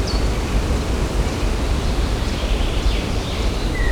Bredereiche, Fürstenberg/Havel, Deutschland - forest ambience
forest ambience near small lake Schulzensee
(Sony PCM D50, DPA4060)